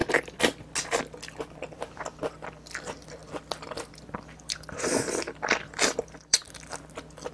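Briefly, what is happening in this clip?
Close-miked eating of spicy braised pork backbone: steady wet chewing and mouth clicks.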